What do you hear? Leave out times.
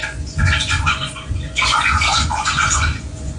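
Water splashing and trickling into a brass singing bowl in irregular bursts with short lulls.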